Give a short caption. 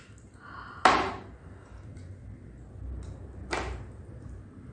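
Cooked crab shell cracked apart by hand.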